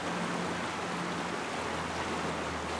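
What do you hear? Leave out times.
Fast mountain river rushing over rocks, a steady, loud, even rush of water.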